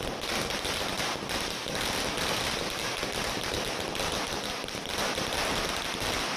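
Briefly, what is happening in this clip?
A long string of firecrackers going off, a rapid, unbroken chain of sharp bangs that keeps an even pace.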